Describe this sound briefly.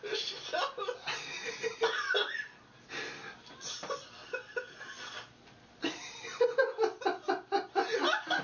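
A man laughing hard, on and off.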